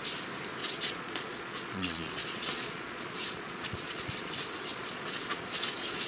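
Rustling and scuffing as dogs shift about and are petted on a nylon tent groundsheet: an irregular run of short scratchy rustles.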